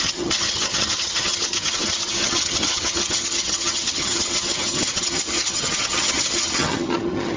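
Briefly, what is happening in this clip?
Stick-welding arc crackling steadily as an electrode runs a bead on a steel nut.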